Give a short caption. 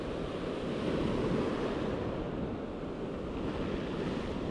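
Ocean surf breaking and washing up a pebble beach, with wind on the microphone.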